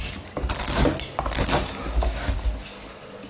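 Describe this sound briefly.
Small kitchen knife paring the hard skin off a winter squash.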